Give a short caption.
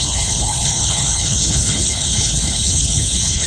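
Steady high-pitched insect chorus over a low, even background rumble, with a few faint rising and falling tones underneath.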